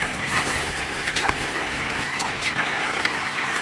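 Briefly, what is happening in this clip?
Hot oil in a deep fryer sizzling and crackling steadily as whole battered chickens deep-fry.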